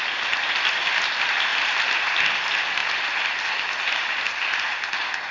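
Spectators applauding a won point, a dense steady clapping that eases off near the end.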